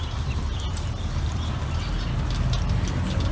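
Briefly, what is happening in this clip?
Pekin ducklings paddling and dabbling in a shallow metal basin of water: soft, scattered splashes and drips.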